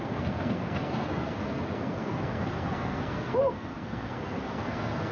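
Steady rushing of a small river cascade and rapids pouring into a pool. A short vocal exclamation is heard about three and a half seconds in.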